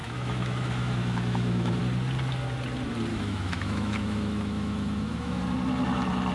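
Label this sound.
car exhaust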